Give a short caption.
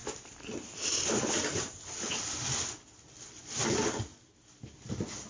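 Rustling and knocking as a toddler climbs over plastic toys and up a large cardboard box.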